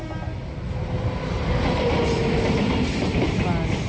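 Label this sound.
train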